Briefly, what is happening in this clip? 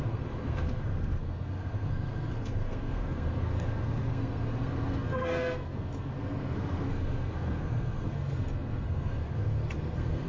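Hino 500 truck's diesel engine running steadily under way, heard from inside the cab.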